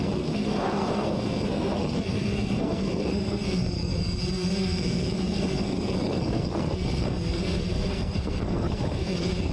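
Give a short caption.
Electric motors and propellers of a small remote-controlled aircraft, heard from the camera it carries: a loud, steady hum with a high whine, over wind rushing on the microphone.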